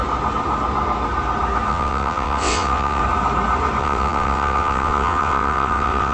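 Model diesel locomotives running slowly, with a steady engine drone and a short hiss about two seconds in.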